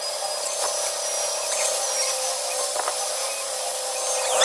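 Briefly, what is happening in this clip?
Electric angle grinder cutting steel, a steady whine with a few sharp metal clicks.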